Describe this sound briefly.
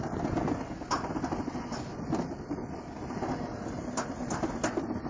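Toboggan sled running fast down a metal trough track, a continuous rumbling rattle with frequent sharp knocks.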